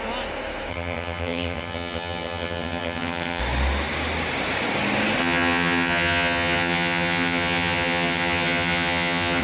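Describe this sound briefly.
ScotRail Class 156 diesel multiple unit idling at the platform with a steady engine hum.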